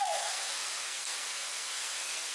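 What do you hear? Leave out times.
Steady rush of falling water from a waterfall.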